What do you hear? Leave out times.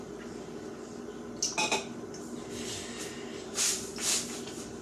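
Dishes and utensils clinking and knocking now and then as they are handled and rummaged through on a kitchen counter, a few separate clinks over a steady low hum.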